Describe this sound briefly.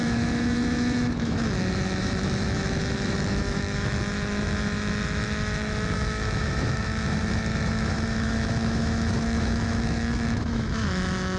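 1970 BMW 2002 race car's four-cylinder engine heard from on board, running hard. The note falls and wavers as the car slows for a corner.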